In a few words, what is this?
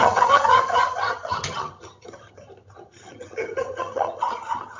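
laugh track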